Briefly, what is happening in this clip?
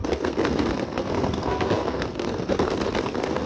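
Fireworks display.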